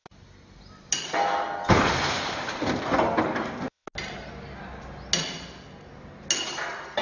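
A 1.5-ton steel pendulum slams into the wheeled shake-table platform carrying a half-scale stone-masonry house, several sudden heavy impacts each followed by clinking and rattling of the stone and mud-mortar walls as they shake and crack. The sound cuts out completely twice.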